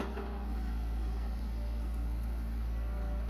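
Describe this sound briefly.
Hitachi EX120 long-arm excavator working: its diesel engine running steadily under a thin whine that comes and goes.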